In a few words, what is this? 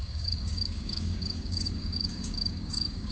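cricket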